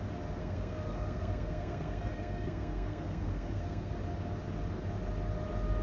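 Cordless drill motor running steadily with a faint whine, turning a cylinder that winds up a thread of pulled isomalt sugar.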